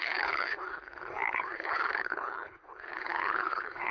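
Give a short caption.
Frogs calling.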